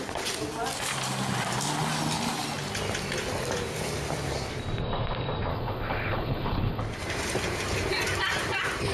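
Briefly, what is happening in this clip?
Indistinct voices and background bustle, with scattered sharp clicks and clinks.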